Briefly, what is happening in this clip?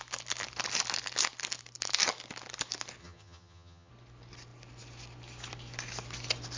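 A foil trading card booster pack being torn open and crinkled by hand.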